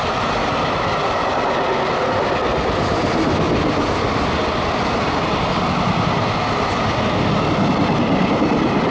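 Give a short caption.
JR Freight EF210 electric locomotive hauling a long container freight train past.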